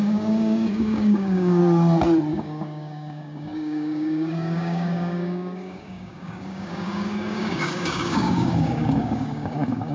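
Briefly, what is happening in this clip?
Rally car engine revving hard, rising and falling in pitch as the car goes up and down through the gears on a twisty tarmac stage.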